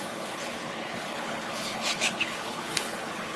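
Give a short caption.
Chef's knife on a plastic cutting board: a few light taps and clicks as food is cut and gathered, over a steady room hum.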